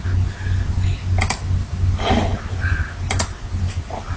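Computer mouse button clicked twice, each click a quick press-and-release double tick, about one and a half seconds in and again near three and a half seconds in, over a steady low hum.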